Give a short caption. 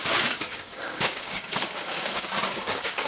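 Footsteps crunching and scuffing over the loose rock and gravel floor of an old mine tunnel, with irregular clicks of stones and rustling gear.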